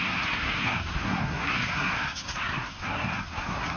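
Mountain bike tyres rolling fast over a rough gravel and rock trail, a continuous crunching hiss with rattles of the bike, under a heavy rumble of wind buffeting the helmet-mounted camera's microphone.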